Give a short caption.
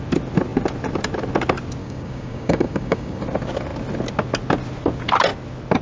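Handling noise from reworking wires and tape on a TV's sheet-metal chassis: scattered sharp clicks, taps and short rustles at irregular intervals.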